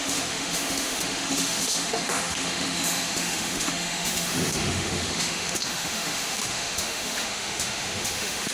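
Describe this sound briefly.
Machinery of an automated washing-machine motor assembly line running: a steady hum and noise, with frequent sharp clicks and clacks from the working stations.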